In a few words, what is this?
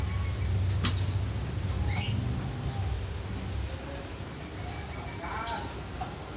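bird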